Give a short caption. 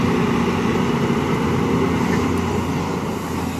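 Volvo EC210 LC excavator's diesel engine running under digging load, its level swelling and easing as the bucket works the wet mud.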